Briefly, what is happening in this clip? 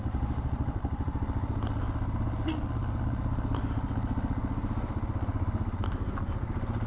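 Motorcycle engine running steadily, with a dense, even pulsing from its firing.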